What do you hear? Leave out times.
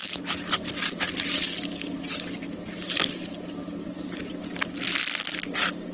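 Crinkly, crackling handling noises from a plastic slime container and the foam slime in it, over a faint steady hum.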